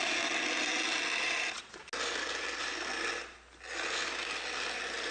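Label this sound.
shoe machine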